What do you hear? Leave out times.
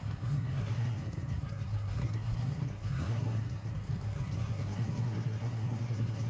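Street-rod 350 cubic-inch V8 with dual four-barrel Edelbrock carburetors and dual exhaust on a cold start.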